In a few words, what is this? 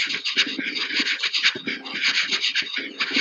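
footsteps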